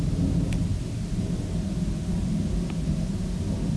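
Steady low background rumble, with two faint ticks, one just before a second in and another near three seconds.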